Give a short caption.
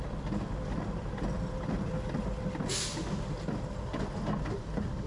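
Vekoma Family Boomerang roller coaster train heard from onboard: a steady mechanical rumble with a faint whine as it is hauled up the lift.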